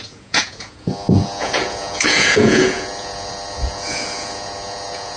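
A 1978 Pye CT450 colour television (Philips G11 chassis) switching on: a click, then about a second and a half in a mains hum and buzz start suddenly with a couple of thumps. The very high-pitched whine of the line output stage runs steadily alongside it as the set comes up.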